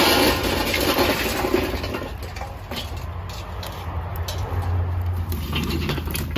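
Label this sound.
charcoal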